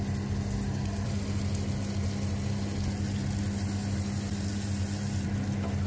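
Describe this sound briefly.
Head-on prawns sizzling in oil in a frying pan, a steady frying hiss over a low steady hum.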